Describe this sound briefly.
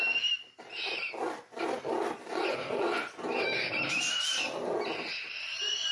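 Cockatoo scraping its beak across its cage floor tray: a series of rasping scrapes, some with a thin wavering high squeal like chalk squeaking on a blackboard.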